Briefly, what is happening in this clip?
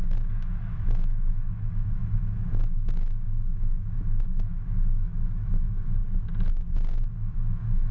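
Car engine running with a deep, steady rumble as the car cruises slowly, picked up by a microphone on its hood, with occasional short bursts of noise over it.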